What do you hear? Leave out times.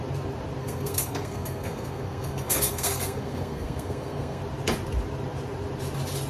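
Scattered clinks and clatters of kitchen utensils against glass canning jars and pots during home canning, over a steady low hum.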